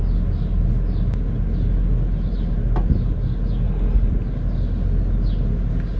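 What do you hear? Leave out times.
Air conditioner outdoor unit running with a steady low rumble and faint ticks.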